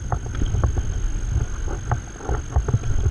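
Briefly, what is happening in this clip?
Stand-up paddle strokes through calm water: the blade dips and pulls, with splashes, drips and many irregular light clicks and knocks. Under them runs a steady low rumble, with a faint steady high whine above.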